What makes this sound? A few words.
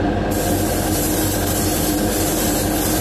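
airbrush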